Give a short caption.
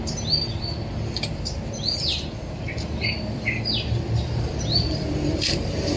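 Small birds chirping.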